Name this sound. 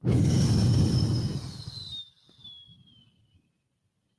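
exhale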